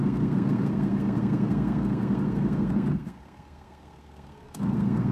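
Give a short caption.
Mini washing machine's motor running, turning the pulsator in the wash tub with a steady hum.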